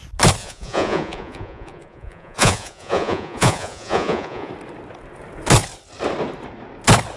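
Six loud gunshots at uneven intervals, each followed by echoes rolling back off the surrounding hillsides.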